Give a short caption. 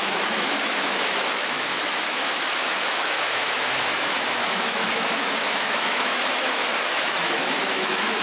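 Underground cave river rushing over rocks: a steady, loud rush of water.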